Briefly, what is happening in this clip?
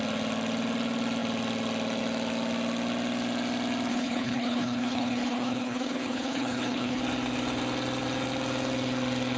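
Farmall 460 tractor engine running at low revs.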